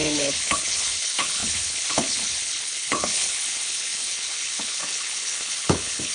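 Button mushrooms sizzling in olive oil in a stainless steel frying pan, with a steady hiss and a few short scrapes and taps of a wooden spatula against the pan, the last one near the end.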